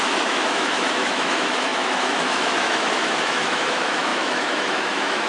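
Model train running on its track, a steady, even rolling noise of wheels on rails.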